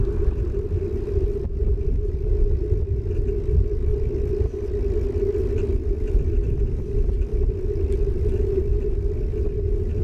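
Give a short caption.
Bicycle tyre rolling on an asphalt path, a steady hum over a low rumble, with wind buffeting the microphone.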